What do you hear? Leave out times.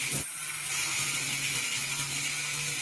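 Angle grinder with an abrasive cut-off disc cutting through ribbed steel rebar, a steady high hiss and whine of the disc grinding into the steel.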